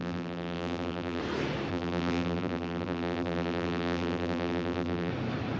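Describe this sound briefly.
Road traffic heard from a moving motor scooter.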